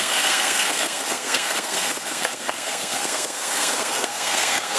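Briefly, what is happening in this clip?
A Class 52 'Western' diesel-hydraulic locomotive's twin Maybach diesel engines working steadily at the head of a moving train, heard from an open coach window, with rushing air and the clicking and rattle of the coach's wheels over the rail joints.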